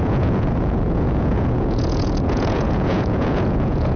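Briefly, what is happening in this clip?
Loud, steady wind buffeting the microphone of a moving electric scooter, with a few brief hissier flares along the way.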